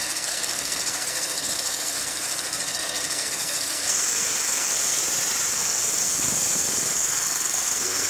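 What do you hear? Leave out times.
High-pressure water jet from a hydro-blasting lance, hissing steadily as it strips rust and coating off a steel tank's exterior.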